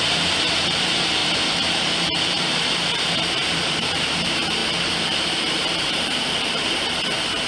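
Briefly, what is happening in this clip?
GWR Class 150 diesel multiple unit pulling away and receding, the drone of its underfloor diesel engines slowly fading, over a steady hiss.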